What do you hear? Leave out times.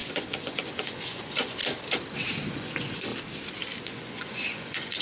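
Light metallic clicks and taps at irregular intervals as a new crankshaft damper pulley is fitted onto the crankshaft and its bolt is started by hand.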